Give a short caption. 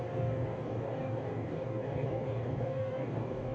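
Car wash dryer blowers running steadily, a loud constant rush of air with a steady hum under it, heard from inside the car's cabin.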